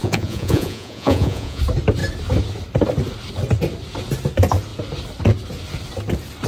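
Footsteps on stairs: irregular knocks about two a second, the loudest a little over a second in.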